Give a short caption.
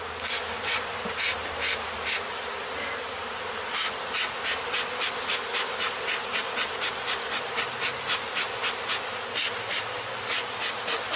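A mass of honey bees buzzing steadily around an opened hive in a wall cavity.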